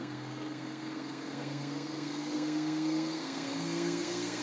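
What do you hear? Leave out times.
Hot rod semi truck's diesel engine at full power pulling a weight-transfer sled.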